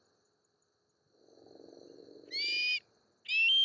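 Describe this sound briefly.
Red-tailed hawk calling, recorded from a juvenile.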